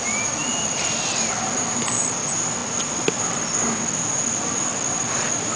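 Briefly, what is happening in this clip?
Crickets trilling in one steady, unbroken high-pitched tone.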